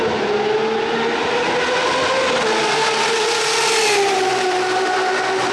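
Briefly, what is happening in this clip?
Ferrari 599XX race car's V12 engine at speed on track. The engine note climbs and drops sharply at each upshift.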